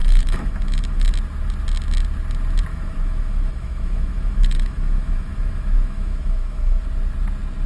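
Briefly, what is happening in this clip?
Steady low rumble of engine and road noise heard from inside a following vehicle's cab.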